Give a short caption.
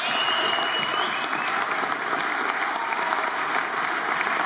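Audience applauding steadily.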